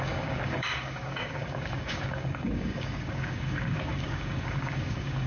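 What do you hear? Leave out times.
Pot of thick carrot-and-milk gajrela bubbling on the boil while a plastic spatula stirs through it.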